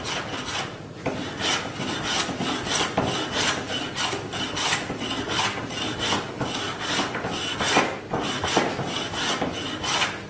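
Small metal hand plane cutting sapele (African mahogany) in short, quick strokes, each a brief rasping hiss of the blade taking a shaving, about two to three strokes a second.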